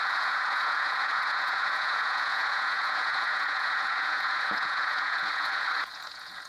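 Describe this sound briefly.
Kremes batter frying in hot oil in a wok.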